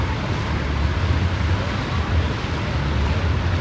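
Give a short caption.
Steady wind rumbling and hissing on the camcorder microphone.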